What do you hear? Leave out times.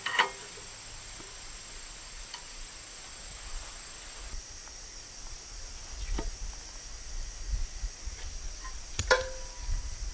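Steel target hardware: a few metal clinks with short rings as a plate is handled on a Texas Star arm.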